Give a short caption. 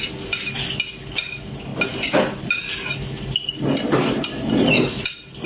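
A metal spoon clinking and scraping against a ceramic bowl and a glass serving bowl as yogurt dressing is scooped out and spread over a salad, in many short irregular clicks with a few louder knocks, over a faint steady hum.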